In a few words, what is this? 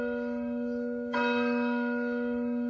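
church bell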